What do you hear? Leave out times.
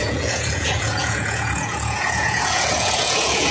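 Diesel farm tractors towing trailers drive past one after another, the engine sound swelling as each draws close.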